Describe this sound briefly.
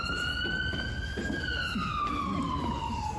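Wailing siren.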